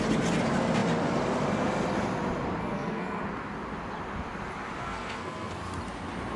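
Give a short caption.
A road vehicle driving past.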